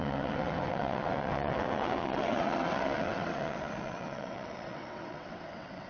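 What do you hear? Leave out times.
Double-decker bus driving past close by.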